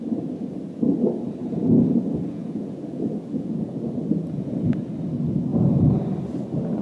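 Rolling thunder rumbling low and unevenly, swelling louder a little over half a second in, again about one and a half seconds in, and once more about five and a half seconds in.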